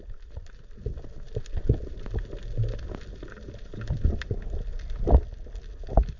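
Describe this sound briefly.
Underwater sound heard through an action camera's waterproof housing: a constant low rumble with many scattered sharp clicks and knocks.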